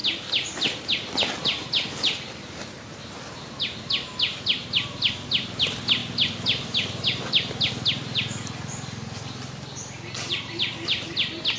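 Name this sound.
bird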